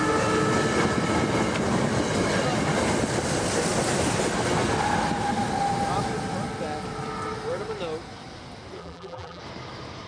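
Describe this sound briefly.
SEPTA Silverliner IV electric multiple-unit train passing close at speed.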